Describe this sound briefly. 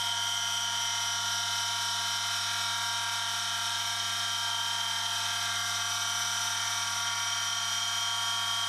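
Electric motor of a homemade oil friction tester running steadily, its spinning steel shaft rubbing metal on metal against a test sample pressed on by a 1 kg weighted lever, under Castrol Edge 5W-40 engine oil. A steady low hum with a steady high-pitched whine over it, unchanging throughout.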